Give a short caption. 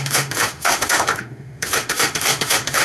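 Tarot cards being shuffled by hand.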